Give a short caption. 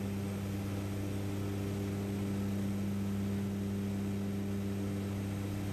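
Light propeller aircraft's engine and propeller running at a steady cruise, heard from inside the cockpit as a constant, even drone.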